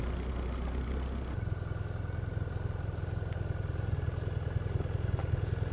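BMW off-road motorcycle engine running at low, steady revs while the bike rolls down a gravel slope on engine braking alone, without the brakes. About one and a half seconds in, the sound changes to a low, pulsing engine note with a fine crackle over it.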